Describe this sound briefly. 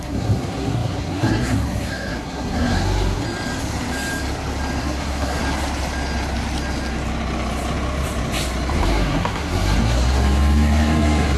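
Iveco side-loader garbage truck's diesel engine running as it manoeuvres.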